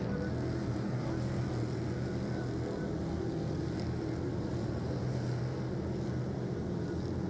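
Engines of a pack of dirt-track race cars running at speed around the oval, several engines sounding together in one steady, loud, unbroken mass.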